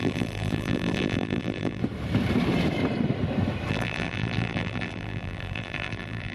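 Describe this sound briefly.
A diesel multiple unit sounds its horn as it approaches.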